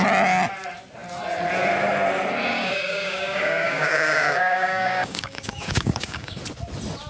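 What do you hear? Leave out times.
Sheep bleating.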